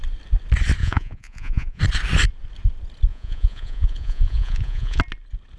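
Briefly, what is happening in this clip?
Downhill mountain bike moving slowly over a rocky dirt trail, with scattered clicks and rattles from the bike and loose stones, and wind buffeting the microphone.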